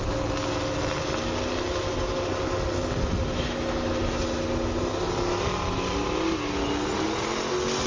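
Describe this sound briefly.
Two turbocharged LSX V8 engines in big-body Chevrolets running and revving at the drag strip's starting line, their pitch wavering up and down as they stage.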